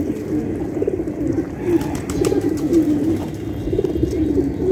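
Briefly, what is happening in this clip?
Domestic pigeons cooing over and over, several birds' low calls overlapping, with a few light clicks in between.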